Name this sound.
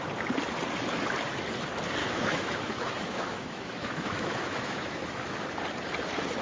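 stream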